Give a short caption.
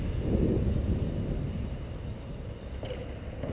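Wind buffeting the microphone of a camera on a moving bicycle, a heavy low rumble mixed with road noise.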